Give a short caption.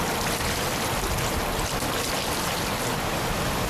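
Wind buffeting the microphone in a steady low rumble, over the flow of the river.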